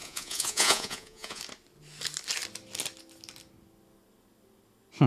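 Hockey trading card pack wrapper being torn open and crinkled by hand, in irregular bursts for about three and a half seconds. Near the end comes one short, loud sound that drops sharply in pitch.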